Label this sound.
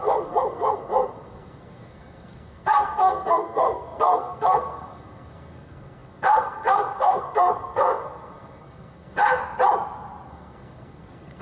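dog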